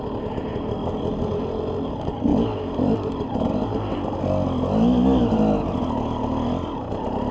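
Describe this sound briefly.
Off-road dirt bike engine running while the bike is ridden, its revs rising and falling with the throttle.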